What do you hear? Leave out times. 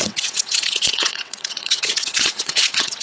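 Crinkling and crackling of a foil trading-card pack wrapper being handled and torn open, a quick, irregular run of sharp crackles and clicks.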